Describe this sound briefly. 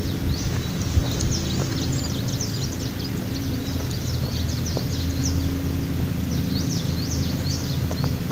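Many small birds chirping in quick, high, irregular calls over a low steady hum, with a few faint knocks.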